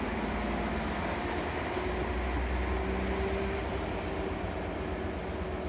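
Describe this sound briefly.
Class 197 diesel multiple unit running past on its diesel engines, with a steady engine note and rail rumble.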